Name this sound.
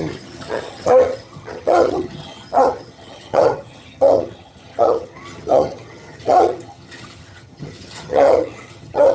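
dog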